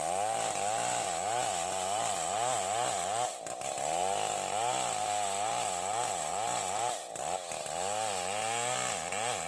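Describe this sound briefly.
Stihl 070 two-stroke chainsaw running at full throttle while ripping a log lengthwise, its engine pitch wavering up and down as the chain bites and frees in the wood.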